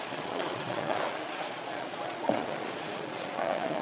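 Bowling alley din: balls rolling and pins clattering across the lanes. A sharp thud about two and a half seconds in is a bowling ball landing on the lane at release, and it then rolls on.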